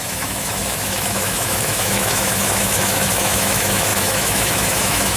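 Dry prawn gravy simmering in a kadhai, bubbling and sizzling with a steady hiss, over a steady low hum.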